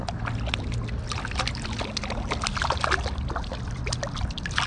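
Water splashing and trickling close by in many small, quick splashes and drips, over the steady low rush of the river.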